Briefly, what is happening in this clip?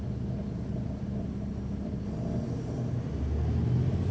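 Caterpillar C13 ACERT inline-six diesel engine of a NABI 40-foot transit bus, heard from the rear seats inside the bus as it drives.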